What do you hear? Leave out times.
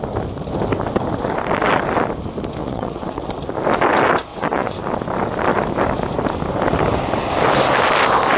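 Wind buffeting the microphone of a camera on a moving bicycle.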